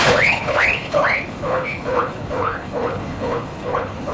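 Guinea pigs wheeking: a quick series of short squeals, each falling in pitch, about three a second, the call they make begging for food. A plastic shopping bag rustles briefly at the start.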